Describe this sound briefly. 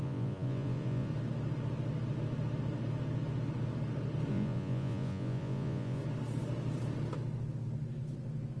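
Off-road vehicle engine idling steadily as a low hum.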